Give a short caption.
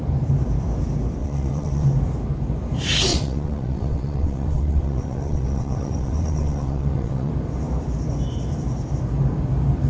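Graphite pencil scratching lightly on drawing paper as a portrait is shaded, over a steady low hum.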